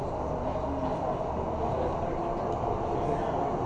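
Steady low rumble and hum of an ice arena, with indistinct spectator chatter mixed in.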